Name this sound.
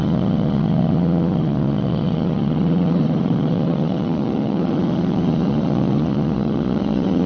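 tugboat engine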